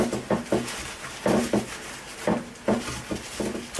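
A metal spoon knocking and clinking against a glass baking dish while fried dough balls are moved into it: a run of irregular taps that come in small clusters.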